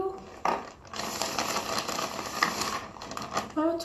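Crinkling, rustling handling noise with small clicks and clatters, as things are moved about on a table; it starts about a second in and lasts until near the end, heard through a laptop speaker. A brief voice comes at the very start.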